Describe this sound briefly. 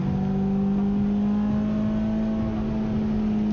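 Honda S2000's four-cylinder engine running hard on track.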